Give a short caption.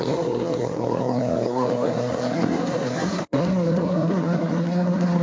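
Vintage race boats' big-block engines with open exhaust running hard at speed, a loud steady engine drone with a slight waver.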